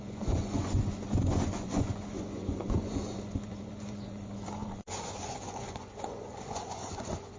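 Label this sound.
kitten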